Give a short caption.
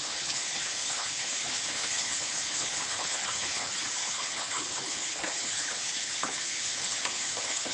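Small onions, tomato and coriander leaves sizzling in sesame oil in an aluminium pressure cooker pan, stirred with a wooden spatula.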